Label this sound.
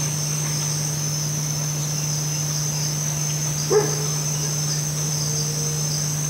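crickets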